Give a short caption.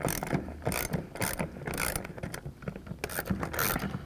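Ratchet wrench with a 3/8-inch socket on a long extension clicking as it is worked back and forth, unscrewing the long screw that holds a dishwasher pump motor to its sump. A few separate clicks come first.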